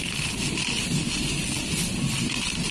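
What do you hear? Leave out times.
A knife cutting through an onion held in the hand, faint, with irregular crisp clicks and the crinkling of a thin plastic glove.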